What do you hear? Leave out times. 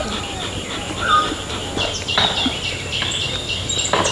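Wild birds calling with short chirps over quiet outdoor ambience.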